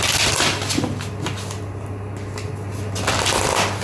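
A deck of tarot cards being shuffled by hand, in two short bursts: one just after the start and one near the end. Each burst ends in a sharper snap of the cards.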